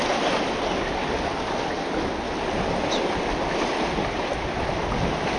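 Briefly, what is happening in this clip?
Sea waves washing and splashing against jetty rocks, a steady surf noise with wind on the microphone.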